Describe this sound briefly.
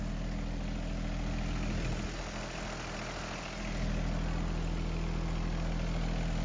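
Engine of a Dongyang K1-HC riding cultivator idling steadily.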